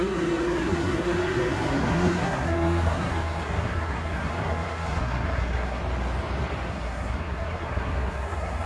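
Caterpillar 962K wheel loader's diesel engine running steadily, with a steady high tone over it for the first two and a half seconds.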